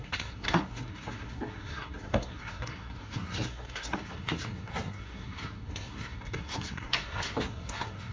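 A litter of young puppies squeaking and whimpering with many short, sharp cries, mixed with the patter of small paws scrabbling on a plastic pool and blanket.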